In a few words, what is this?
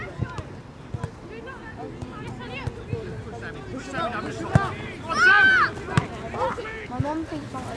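shouting people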